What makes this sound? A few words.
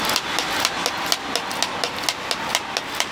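knife chopping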